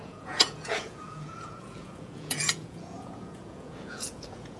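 A metal fork clinking and scraping on a plate of spaghetti during eating: four short separate clinks, the one near the middle a little longer.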